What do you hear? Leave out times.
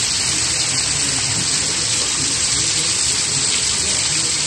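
Rain falling steadily: a dense, even hiss that does not let up.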